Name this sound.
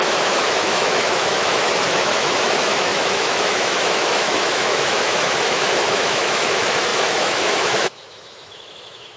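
boat engine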